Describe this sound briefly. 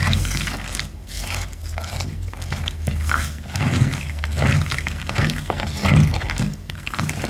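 Slime ingredients being handled in a glass dish. First a small tin and a metal spoon click and scrape in scattered short strokes.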